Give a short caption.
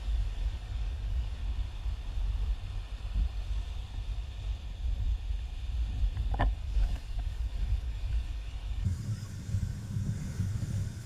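Whitewater rapids rushing and splashing around a paddle raft, heard through a boat-mounted camera microphone, with heavy low rumbling buffeting from wind and water. A few sharp knocks stand out.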